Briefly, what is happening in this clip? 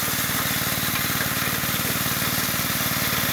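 Small stationary gasoline engine running steadily at a loud, even level, driving a maize grinder.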